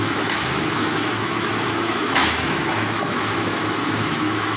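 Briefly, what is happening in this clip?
ЛЕСОРУБ mechanical firewood splitter running steadily as blocks of wood are fed through it, with a handful of short sharp knocks and cracks of wood being split and tossed.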